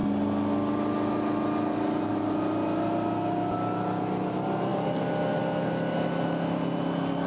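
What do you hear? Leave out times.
2006 Reinell 200 LSE runabout's engine accelerating under throttle.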